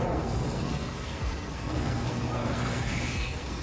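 A smoker's long drag on a cigarette and slow exhale of smoke, a breathy rush of air that is strongest in the second half, over the steady low hum of coin-laundry machines running.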